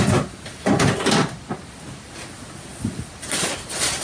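Paper and plastic sheets rustling as they are handled, in three short bursts: just after the start, about a second in, and near the end.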